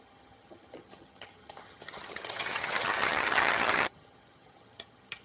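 Snooker cue striking the cue ball with a sharp click, followed by a few faint ball clicks. Then audience applause for the potted black swells for about two seconds and cuts off suddenly a little over three and a half seconds in.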